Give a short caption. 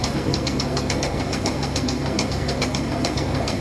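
Aquarium pump running: a steady mechanical hum with a fast, even ticking over it.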